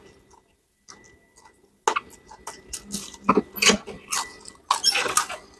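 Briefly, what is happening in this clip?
Close-up chewing and crunching of crisp fried fish and crackers, with irregular wet mouth clicks and smacks.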